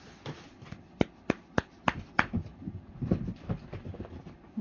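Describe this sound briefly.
Siberian kittens scampering and pouncing on carpet and a floor mat.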